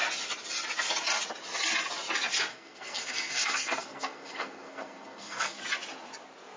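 Pen scribbling hard on paper: irregular scratchy strokes for about six seconds, then one short scrape near the end.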